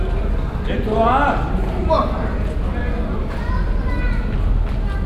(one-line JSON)
{"title": "amsterdam, leidsestraat, tram electricity wires", "date": "2010-07-06 17:20:00", "description": "the swinging tram electrity wires, trams passing by - tourists biking on rented bicycles\ninternational city scapes - social ambiences and topographic field recordings", "latitude": "52.37", "longitude": "4.89", "altitude": "-1", "timezone": "Europe/Amsterdam"}